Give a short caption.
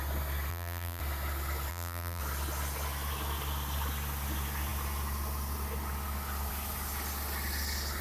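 Diesel engine of a tandem drum road roller running steadily with a low hum while compacting fresh bituminous macadam.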